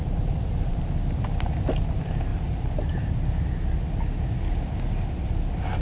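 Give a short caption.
Wind buffeting the microphone as a steady low rumble on open water.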